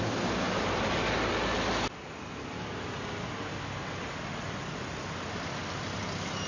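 Road traffic: a loaded concrete mixer truck passing close, its engine and tyre noise loud until it cuts off abruptly about two seconds in. Then quieter street traffic with small trucks' engines running, slowly getting louder.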